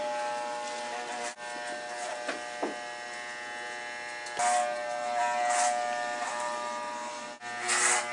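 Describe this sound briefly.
Electric hair clippers buzzing steadily.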